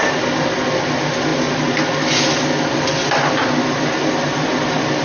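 Steady roar of a commercial gas wok range and its extraction, with water boiling in a wok. Two sharp clinks break through, about a quarter second in and again a little after three seconds.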